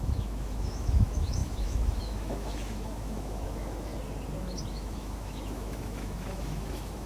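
Garden ambience: a steady low rumble with small birds chirping now and then, short high calls scattered throughout.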